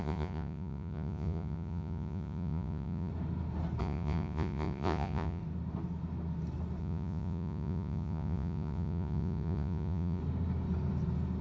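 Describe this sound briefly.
Tata Hitachi tracked excavator's diesel engine running steadily under load while the arm works against rock, with spells of rapid rattling knocks that come and go several times.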